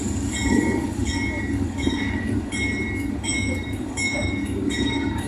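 Low rumble of a departing train's GE AC44i diesel locomotives, with a bell ringing steadily about once every three-quarters of a second.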